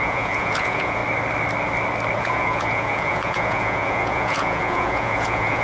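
Frogs calling in a continuous chorus: a steady, finely pulsed trill at one high pitch, with a faint low hum underneath and a few short clicks scattered through.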